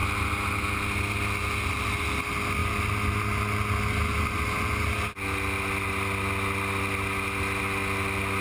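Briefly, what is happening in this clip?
Dominator gyroplane's engine and propeller running steadily in flight, heard from on board with a strong rush of wind.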